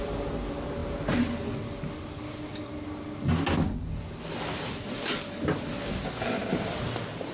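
KONE traction elevator car running with a steady hum that stops about three seconds in. A loud metallic clunk and clatter of the car's door and latch follows, then two sharp clicks a couple of seconds later.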